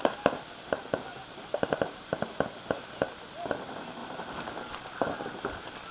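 Paintball markers firing on the field: irregular sharp pops, single shots and quick clusters of two or three, with players' shouts. A short rushing noise comes near the end.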